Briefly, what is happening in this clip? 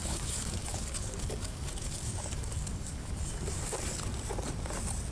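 Soft rustling, scraping and light clicks of hands and a knife working in damp leaf litter and soil as a mushroom is dug up and the dirt trimmed from its base, over a steady high hiss.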